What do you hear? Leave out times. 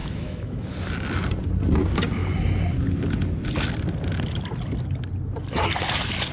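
Movement aboard a fishing kayak: a few sharp knocks and handling noises over steady wind and water noise.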